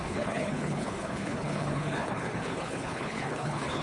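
Indistinct talking and a steady crowd hubbub echoing in a large indoor hall.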